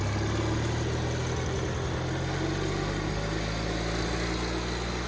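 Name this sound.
stump grinder engine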